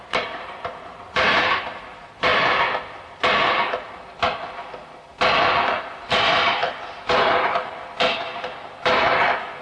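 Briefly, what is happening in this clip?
Wooden klepalo (semantron), a hanging board struck with a mallet.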